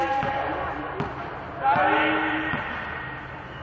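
Volleyball bounced on the gym floor twice, sharp single knocks about a second apart, with players calling out in an echoing sports hall.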